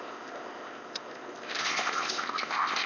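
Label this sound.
water splashing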